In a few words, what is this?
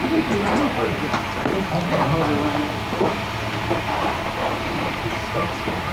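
baseball bat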